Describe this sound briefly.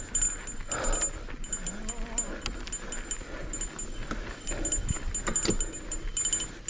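Mountain bike descending a rough trail: the bike rattles and knocks over bumps, with a thin high tone that keeps cutting in and out and a few short squeaky glides.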